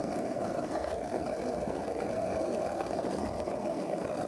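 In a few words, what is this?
skateboard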